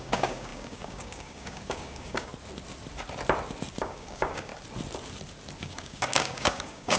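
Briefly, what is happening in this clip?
A spoon pressing and scraping a thick, sticky mixture of nuts and candied peel level in a paper-lined cake tin: irregular soft taps and scrapes.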